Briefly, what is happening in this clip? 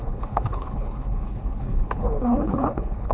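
Car driving on a wet road in the rain, heard from inside the cabin: a steady low road and engine rumble with scattered sharp ticks of raindrops on the windscreen.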